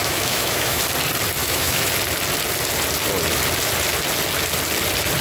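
Heavy rain falling steadily on a cobblestone street: an even, constant hiss.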